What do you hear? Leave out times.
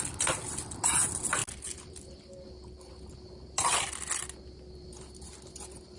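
A metal spoon stirring raw rice in an enamel bowl, scraping and clinking against the bowl in short scattered bursts, with a few sharper clinks among them.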